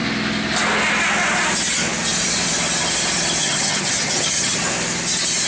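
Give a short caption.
Classic car engine idling steadily.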